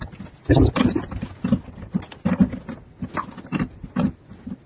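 Four-jaw lathe chuck being adjusted with a T-handle chuck key and turned by hand to clamp a square workpiece: irregular metal clicks and knocks, the loudest about a second in.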